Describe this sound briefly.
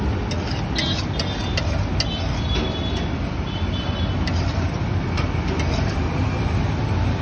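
Steady traffic rumble with a metal spatula scraping and tapping on a large flat griddle (tawa), giving scattered sharp clicks.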